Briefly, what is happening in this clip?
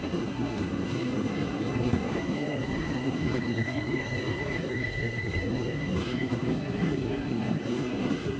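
Zentralbahn Class 160 narrow-gauge electric multiple unit running past: a steady rumble of wheels on rail with a thin, steady high whine over it, and a few light clicks from the wheels.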